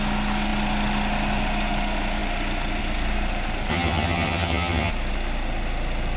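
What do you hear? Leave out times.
Jeep Cherokee Trailhawk's engine running at a low, steady speed as the SUV creeps along a dirt trail, with an even rush of tyre and running noise.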